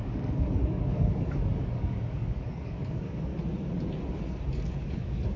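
Distant jet noise of a Lufthansa Airbus A330-300's Rolls-Royce Trent 700 engines as the airliner climbs away after takeoff: a steady low rumble.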